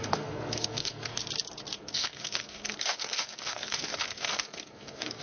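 Foil wrapper of a 2010-11 Upper Deck Artifacts hockey card pack being crinkled and torn open by hand. A dense run of sharp crackles starts about half a second in and thins out near the end.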